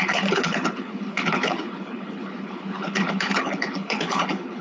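Typing on a computer keyboard: quick runs of keystrokes, with a pause of about a second in the middle.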